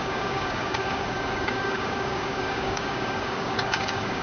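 Scattered sharp clicks of a blade prying at the case of a 3rd-generation iPod, a few seconds apart, with a quick run of three clicks near the end.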